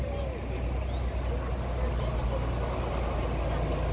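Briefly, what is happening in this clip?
Street traffic.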